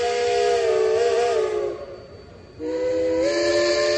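Steam locomotive's chime whistle blowing a chord of several tones in two long blasts, with a break of about a second between them and steam hissing under the sound.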